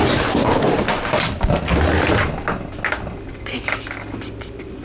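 Kitchen handling noise: a quick run of knocks, clinks and rustles as things are picked up and moved, thinning out and growing fainter in the last couple of seconds.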